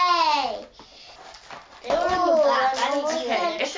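A young girl's high-pitched, drawn-out exclamation, falling in pitch over about a second; after a short pause, a child's voice carries on with unclear words.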